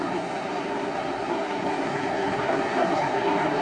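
Engine of a Tatra 813 8x8 trial truck running steadily as the truck crawls up a steep slope, growing a little louder in the second half.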